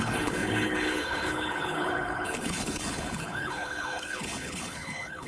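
Fireworks going off, with sharp bangs near the start and about two and a half seconds in, over a dense din of steady tones. From about halfway a siren yelps, wailing rapidly up and down about three times a second. Everything fades out at the end.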